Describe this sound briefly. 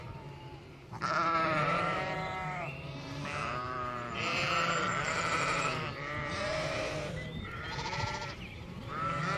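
A flock of sheep bleating, many overlapping wavering baas one after another with short gaps between them.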